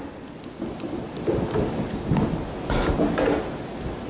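Clamps being fitted and tightened to hold a wooden board to a workbench: faint, irregular knocks, scrapes and a few sharp clicks.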